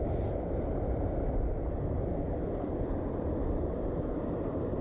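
Steady rush of water pouring over a low concrete spillway: a dense, even, low rumble with no breaks.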